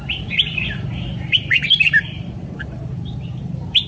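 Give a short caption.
Red-whiskered bulbul singing.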